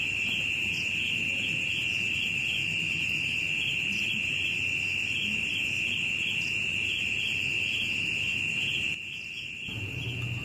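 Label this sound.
rooster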